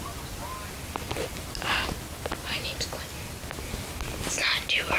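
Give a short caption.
Whispering close to the microphone, hushed and breathy, in short phrases throughout, with a few sharp clicks in between.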